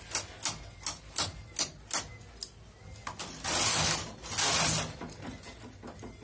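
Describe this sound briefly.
Hand-operated flatbed knitting machine.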